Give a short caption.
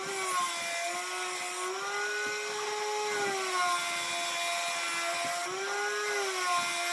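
Homemade spindle sander, a sanding drum driven by an angle grinder mounted under the bench, running with a steady whine and the rasp of sanding as a thick wooden beam is pushed against the drum. The whine sags in pitch and recovers over and over as the wood presses on the drum and loads the motor.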